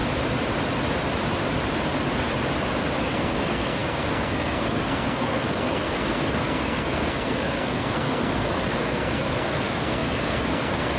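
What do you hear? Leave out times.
Muddy floodwater rushing steadily, an even hiss that never changes.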